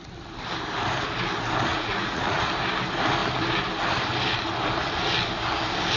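Wet, lathery scrubbing of a soap-foamed carpet rug by rubber-gloved hands, starting about half a second in and going in repeated back-and-forth strokes. A faint steady low hum runs underneath.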